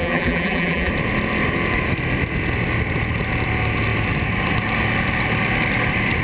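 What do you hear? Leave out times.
2007 Ducati Monster S4RS's Testastretta L-twin running through Termignoni exhausts under riding load, its pitch climbing as the throttle opens and falling back as it closes.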